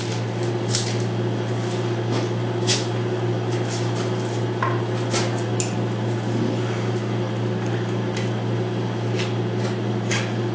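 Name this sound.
arc welder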